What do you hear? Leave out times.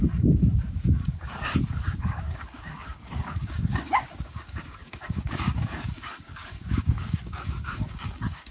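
German Pinschers play-fighting: rough low growling and scuffling as they wrestle.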